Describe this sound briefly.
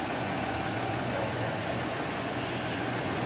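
Engines running: a fire engine idling while a fire department pickup truck drives slowly past.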